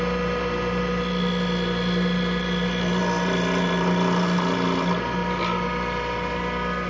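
Bench grinder motor running with a steady hum while a piece of steel tube is ground on its fine-grit wheel, a grinding hiss rising over the motor from about a second in to about five seconds in.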